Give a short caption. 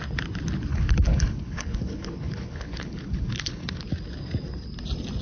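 Paper seed packet crinkling in the hand with scattered light ticks as seeds are shaken out of it.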